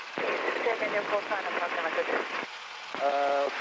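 Speech over an aircraft headset's intercom and radio, thin and tinny. A held "uh" comes near the end.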